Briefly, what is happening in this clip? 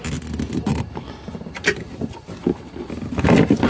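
Hands working zip ties around a cable among plastic trim: rustling, scraping and small clicks.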